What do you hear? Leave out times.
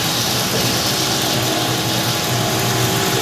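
Homemade CNC milling machine cutting a clamped workpiece with an end mill under flood coolant. It makes a steady machine hum with several held tones over a constant hiss.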